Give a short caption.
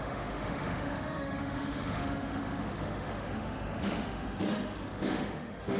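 Heavy diesel truck engine idling steadily.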